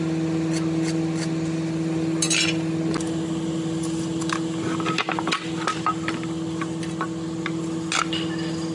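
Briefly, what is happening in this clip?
A steady machine hum runs underneath scattered sharp clicks and knocks as hand tools (a metal rafter square, pencil and tape measure) and hardwood boards are handled and set down.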